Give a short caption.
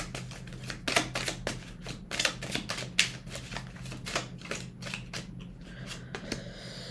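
A small deck of Lenormand cards being shuffled by hand.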